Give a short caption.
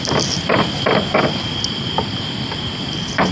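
Night insects, crickets, chirring steadily in two high bands.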